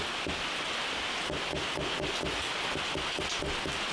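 Cleaver slicing pickled vegetables on a plastic cutting board: quick even knocks of the blade striking the board, about four to five a second, after a short pause near the start.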